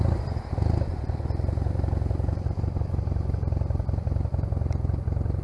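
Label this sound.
motorcycle engine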